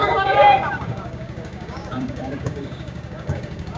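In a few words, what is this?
volleyball game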